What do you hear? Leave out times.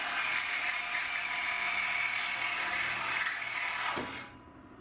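Cordless reciprocating saw cutting through a steel exhaust pipe to remove a resonator, a loud continuous rasp with a ringing metallic tone.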